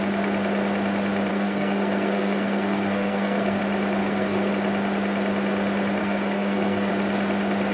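A faint, steady low hum holding one unchanging pitch, over a light hiss, with nothing else happening.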